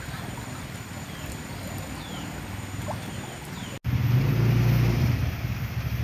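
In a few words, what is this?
engine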